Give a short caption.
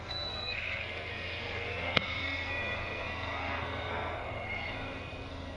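Electric motor and propeller of a ParkZone P-47 RC model plane whining.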